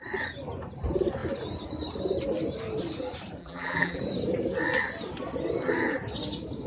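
Domestic pigeons cooing, a low wavering murmur that keeps going, over steady high chirping from other birds.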